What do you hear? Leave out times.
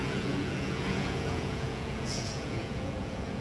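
Steady street traffic noise.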